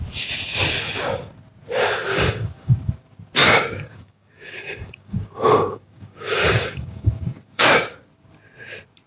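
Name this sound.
breathing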